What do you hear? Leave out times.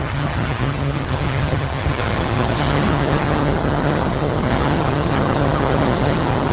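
Rushing whitewater and spray around an OC1 outrigger canoe riding a breaking wave, with wind buffeting the camera's microphone in a loud, steady rush.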